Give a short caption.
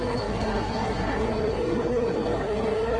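Large Minneapolis-Moline tractor engine idling steadily.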